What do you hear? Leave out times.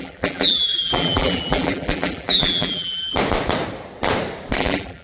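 Fireworks cake firing shot after shot in quick succession, each a sharp bang.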